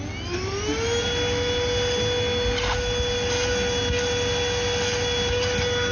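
IUIGA cordless handheld mini vacuum cleaner switched on: its motor spins up with a rising whine over about a second, then runs steadily at a high, even whine. A click sounds about halfway through.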